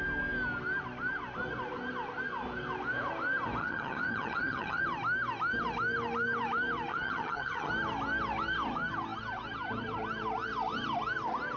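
Ambulance siren: a rising wail held for about a second, then switching to a fast yelp of about three up-and-down sweeps a second. Vehicle engines run underneath.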